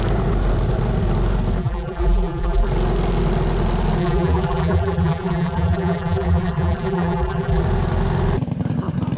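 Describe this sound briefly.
The two single-cylinder 212cc Tillotson engines of a homemade dual-engine go-kart running under throttle, heard from on board as it drives a dirt trail.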